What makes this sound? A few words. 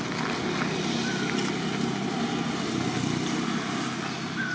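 ambient rumble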